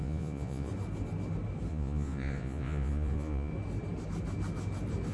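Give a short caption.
A colouring pen scratching on paper in occasional short strokes, faint over a steady low hum.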